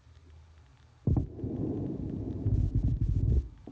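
Low, irregular rumbling buffeting on the microphone, starting suddenly with a knock about a second in and lasting about two seconds, followed by a single thump near the end.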